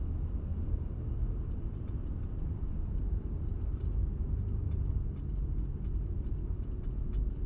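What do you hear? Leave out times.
A car driving along a road, heard from inside its cabin: a steady low rumble of engine and tyre noise.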